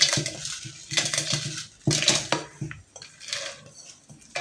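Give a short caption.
A broad flat blade scraping a roasted grated-coconut, red-chilli and shallot mixture out of a frying pan into a steel mixer-grinder jar: irregular short scrapes and taps of the blade on the pan, with pauses between them.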